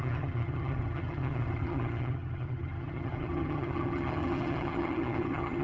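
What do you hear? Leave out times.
ATV engine running steadily while riding along a paved road, with road and wind noise.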